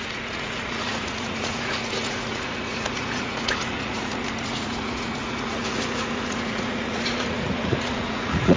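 A horse cantering loose on a wood-chip floor: soft hoofbeats over a steady outdoor hiss and a low steady hum, with heavier hoof thuds near the end as the horse passes close.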